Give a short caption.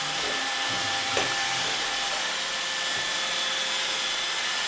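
iRobot Roomba 880 robot vacuum running on a hardwood floor.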